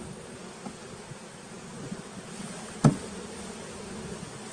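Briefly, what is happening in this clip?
Honey bees humming steadily around an open hive.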